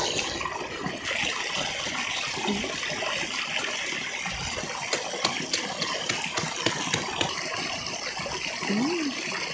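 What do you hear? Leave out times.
Steady hiss with light rustling and crackling of dry grass and twigs being pulled and handled, and a few faint clicks.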